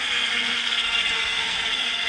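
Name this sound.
chainsaw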